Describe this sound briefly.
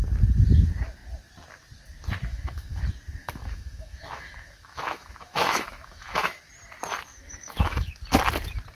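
Footsteps on gravel and dry dirt, a walker's steady steps at an uneven pace.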